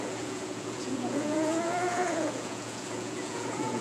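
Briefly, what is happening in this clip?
Pit bull puppy whining.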